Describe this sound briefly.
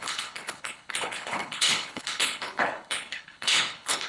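A hand-worked wooden ping pong ball revolver: scattered light clicks and taps of its wooden parts.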